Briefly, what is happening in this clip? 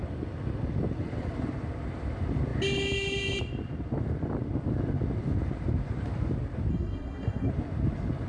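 Motorcycle riding noise picked up by a helmet-mounted phone: a steady low rumble of engine and wind.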